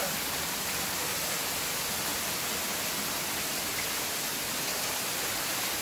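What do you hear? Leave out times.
Steady rush of falling water: floodwater pouring into a mine tunnel after heavy rain.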